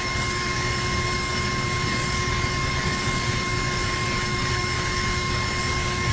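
Steady electrical hum and hiss from a Cessna 172's intercom audio feed, with several fixed tones and a faint high whine that dips briefly about once a second. Little or no engine sound comes through.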